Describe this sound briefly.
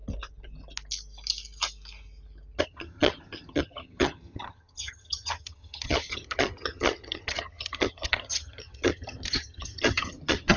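Close-miked chewing with many sharp, irregular crunches: mouthfuls of rice, squid in chilli sambal and crispy fried sides being eaten.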